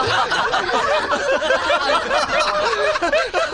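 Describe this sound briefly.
A group of people laughing and chattering together, many voices overlapping without a break.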